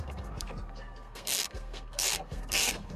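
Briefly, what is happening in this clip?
Ratchet wrench and socket tightening the nut on an engine mount.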